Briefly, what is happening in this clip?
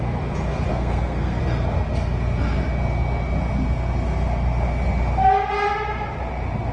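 MARTA rapid-transit train running, heard from inside the car: a steady low rumble with a few faint clicks from the track.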